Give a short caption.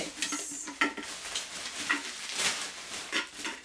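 Hard plastic display tubes clicking and knocking together as they are handled and set down, with the crinkle of the plastic bag wrapping around them.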